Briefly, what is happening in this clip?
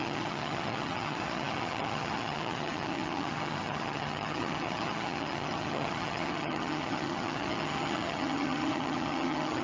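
The 2004 Ford F550's 6.0-litre V8 turbo diesel engine running steadily.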